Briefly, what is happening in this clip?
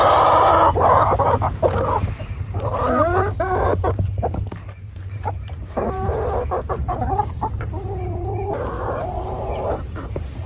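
Flock of chickens clucking and calling, a string of separate calls with short pauses between them.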